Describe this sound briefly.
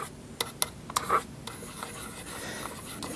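Small paintbrush stirring and dabbing paint in a plastic palette well: soft scratching and rubbing, with scattered light ticks as the brush knocks against the plastic.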